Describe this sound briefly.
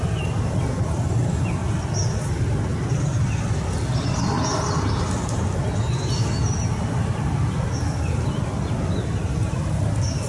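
Spring woodland ambience: scattered short chirps of songbirds over a steady low rumble.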